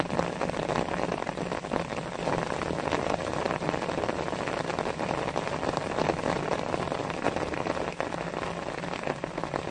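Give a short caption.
Rain falling on forest foliage and grass. It starts as a light patter of scattered drops.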